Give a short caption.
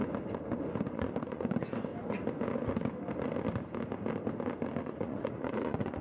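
Fireworks display: a dense, unbroken barrage of aerial shell bursts, with many bangs and crackles overlapping.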